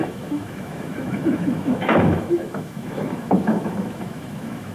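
A wooden stage door being shut, with a knock about two seconds in, followed by a few lighter knocks.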